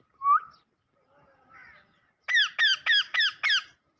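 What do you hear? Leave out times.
Green ringneck (rose-ringed) parakeets calling in four quick runs of shrill, rapidly repeated notes, with softer chatter between the runs.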